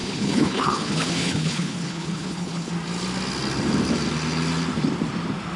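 An engine running steadily, a low drone that wavers slightly in pitch.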